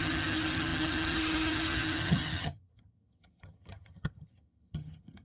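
Cordless drill-driver running steadily for about three seconds with a constant motor whine, backing a screw out of a wooden cabinet rail, then stopping abruptly. A few light clicks and taps follow.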